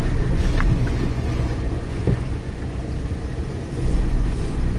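Škoda Yeti engine idling, heard from inside the cabin as a steady low hum while the car stands out of gear; it gets a little louder about four seconds in.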